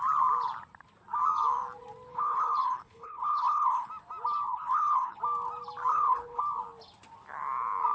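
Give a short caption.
Zebra dove (perkutut) calling.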